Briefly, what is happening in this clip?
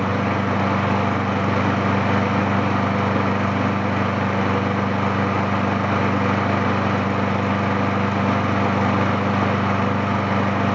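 Ariens walk-behind lawn mower's single-cylinder Kohler engine running at a steady speed.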